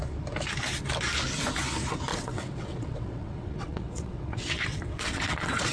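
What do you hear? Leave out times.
Pages of a large paperback book being turned and handled, soft paper rustling and swishing in several short bursts.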